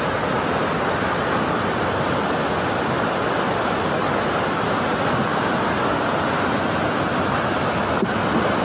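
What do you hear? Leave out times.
Steady rush of falling water, a constant even roar.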